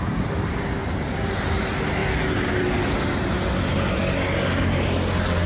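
Road traffic on a busy city street, with motor vehicles running past; the traffic noise builds to a peak about three and a half to four and a half seconds in, as a vehicle passes close, then eases off.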